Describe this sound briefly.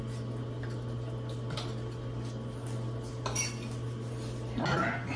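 Cutlery and plates clinking.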